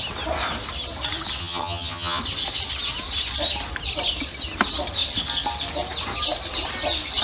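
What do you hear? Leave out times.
A flock of newly hatched Pekin ducklings peeping constantly, many short high calls overlapping, with light clicks of their bills pecking feed in an aluminium basin.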